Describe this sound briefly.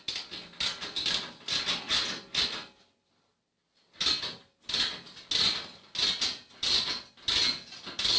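Hand tool scraping a flaking plaster wall in repeated rasping strokes.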